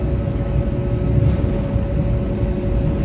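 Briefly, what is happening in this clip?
Airbus A320 cabin rumble while taxiing, with a steady engine hum at idle and a few brief bumps as the wheels roll over the taxiway.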